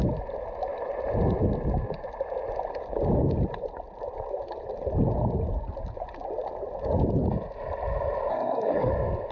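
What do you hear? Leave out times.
Muffled underwater water noise, as heard by a camera held below the surface.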